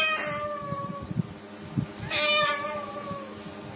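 White cockatoo imitating a cat's meow: two drawn-out meows that fall in pitch, one at the start and one about halfway through.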